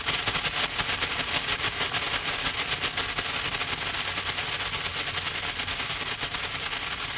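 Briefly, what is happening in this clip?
Consumer ground fountain fireworks spraying sparks with a dense, rapid crackling, like a long string of tiny pops.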